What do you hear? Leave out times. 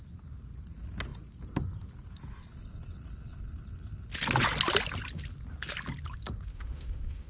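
A hooked spotted bass splashing and thrashing at the water's surface beside a kayak as it is landed, in several short bursts, with a few knocks of handling against the boat.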